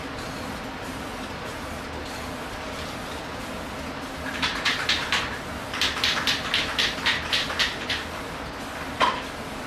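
Rapid back-and-forth scrubbing strokes against a surface, about five a second for a few seconds with a short break midway, over a steady hiss. A single knock comes near the end.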